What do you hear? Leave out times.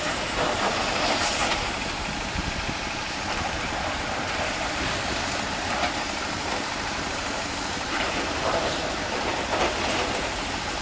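Heavy diesel machinery running: excavators and dump trucks working in a rock quarry, with scattered rattles and knocks of rock and steel.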